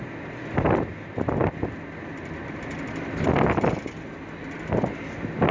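Steady road and engine noise inside a moving vehicle's cabin at highway speed, broken by several brief, louder noises a second or two apart.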